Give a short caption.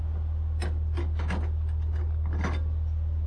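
Flatbed trailer strap winch being cranked tight with a winch bar: the ratchet pawl clicks irregularly, a few clicks with each pull on the bar. Under it runs the steady low drone of an idling truck engine.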